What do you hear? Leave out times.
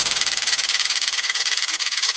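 Sandpaper scraping over a rusty metal plumb bob rubbed by hand: a dry, scratchy rasping made of quick back-and-forth strokes.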